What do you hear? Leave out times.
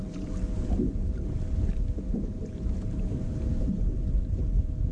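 Wind buffeting the microphone and water lapping against a bass boat's hull, with small knocks here and there and a faint steady hum underneath.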